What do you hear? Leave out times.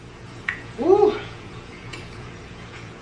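Metal spoon clinking against a glass soup bowl.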